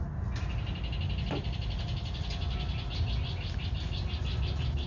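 An animal's rapid, high-pitched pulsing trill that starts about half a second in, over a steady low rumble, with a single click about one and a half seconds in.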